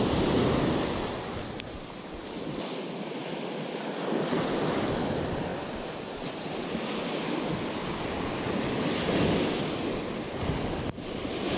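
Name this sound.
surf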